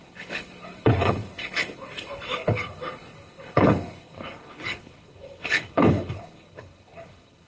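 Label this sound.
roof tiles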